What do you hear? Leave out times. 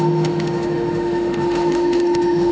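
Airbus A320 jet airliner's cabin noise while taxiing after landing: the engines run at idle with a steady whine over an even rush of air, with a few faint clicks and rattles.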